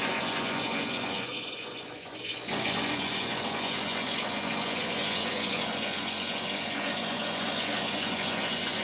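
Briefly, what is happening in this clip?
Hand-held chipping and grinding tools working on a ship's steel hatch coaming, stripping rust and paint, with a loud continuous noise.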